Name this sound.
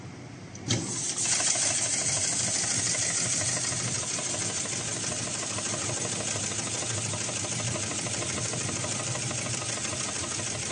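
sewing machine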